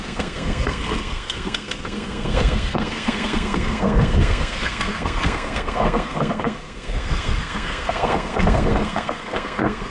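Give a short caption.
Mountain bike rolling fast down a rocky dirt singletrack: tyres on dirt and stones, with the bike knocking and rattling over bumps throughout. Wind buffets the microphone.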